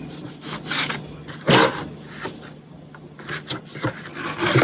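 Hands handling a wooden embroidery hoop, fingers rubbing and pressing on the fabric stretched taut in it: a series of short scratchy rustles, the loudest about one and a half seconds in.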